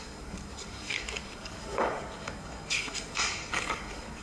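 Passport pages being flipped by hand: several short papery flicks and rustles, the sharpest about three and a half seconds in.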